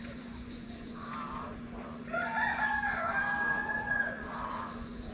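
A rooster crowing once, a long drawn-out call starting about two seconds in, over a steady low hum.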